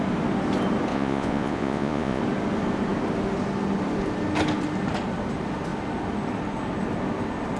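Rhaetian Railway ABe 4/4 III electric multiple unit standing at a platform, its on-board equipment giving a steady hum with a few low tones that fade after the middle. There is a single sharp click about four and a half seconds in.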